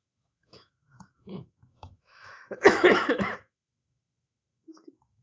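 A man clearing his throat once, a short rough burst about three seconds in, with a few faint mouth clicks before and after it.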